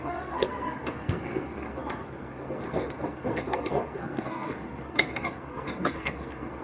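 Metal spoon and fork clinking and scraping against a ceramic plate and soup bowl while eating: a scatter of light, irregular clicks over a steady low background hum.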